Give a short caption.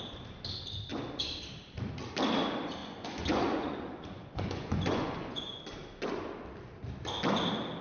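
Squash rally.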